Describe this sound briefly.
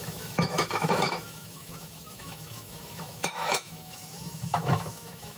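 Kitchen tap running into a stainless steel sink while dishes are washed by hand with a sponge, with irregular clinks and knocks of crockery against each other and the sink.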